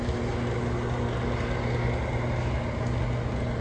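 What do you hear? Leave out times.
Steady low mechanical hum of a running household appliance, with an even background hiss and no change in pitch or level.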